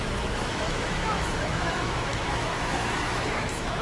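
Steady street traffic noise: car engines and tyres running on an open road, with faint voices of passers-by.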